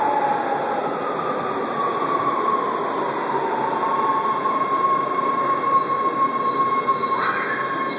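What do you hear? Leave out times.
Subway train running through the station.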